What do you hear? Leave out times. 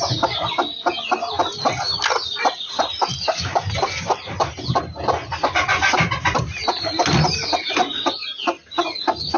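Aseel hens clucking in long runs of short, rapid clucks, with high chirps over them.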